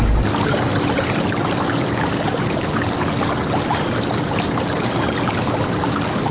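Steady background hiss with a thin, high, steady whine and a few faint ticks.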